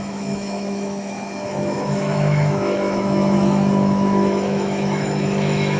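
Homemade electric hammer mill running and grinding granulated table sugar into powdered sugar: a steady motor hum and whir, a little louder from about halfway through.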